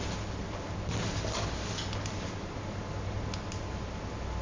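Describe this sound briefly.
Computer mouse clicking a few times, mostly in quick pairs, with a softer knock or two in between, over a low steady hum.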